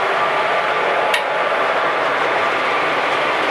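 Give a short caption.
A train hauled by an Indian Railways WAP-4 electric locomotive passing close alongside on the next track, heard from an open coach doorway.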